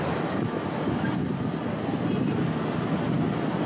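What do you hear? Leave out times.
City street traffic.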